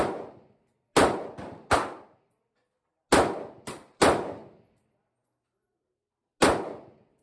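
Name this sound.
rifle gunshot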